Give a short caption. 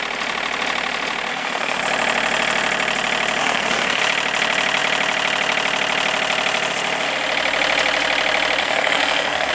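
Wood-Mizer LT50 portable band sawmill running: its engine runs steadily.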